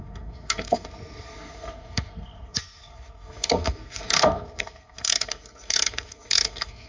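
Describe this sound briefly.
Ratchet wrench clicking in quick runs of strokes while engine mount bolts are undone, with metal tools clinking between runs.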